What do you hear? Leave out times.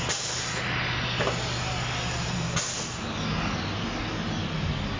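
Crane engine running steadily with a low hum.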